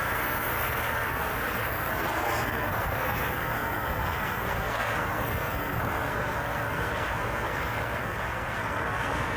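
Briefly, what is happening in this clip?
Car driving at a steady road speed: even tyre and road noise over a low engine hum, with a few faint brief knocks.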